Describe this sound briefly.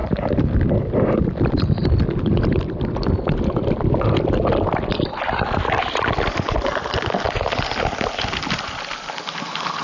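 Small waterfall splashing over rocks, heard from very close.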